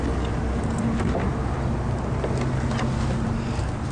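A car's low steady hum, with a sharp click about a second in and a fainter click around three seconds.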